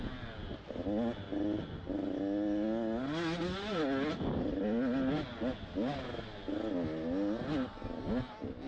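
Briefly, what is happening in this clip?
Motocross bike engines revving hard, the pitch repeatedly climbing and dropping as the riders work the throttle and shift through the gears.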